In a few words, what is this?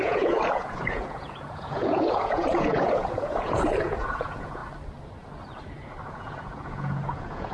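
water splashing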